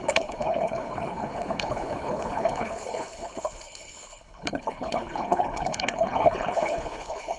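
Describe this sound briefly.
Scuba diver breathing through a regulator underwater.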